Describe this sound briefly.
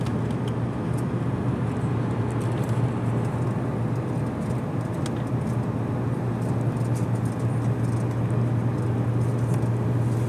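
Steady cabin noise inside an Airbus A330-300 airliner on approach: a low, even engine hum under airflow rush.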